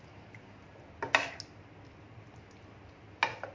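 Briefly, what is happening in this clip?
Steel spoon stirring prawns through a thick yogurt-spice marinade in a plastic bowl.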